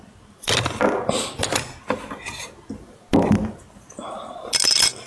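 A handful of sharp knocks and clinks as carving tools and a wooden block are set down and moved about on a workbench.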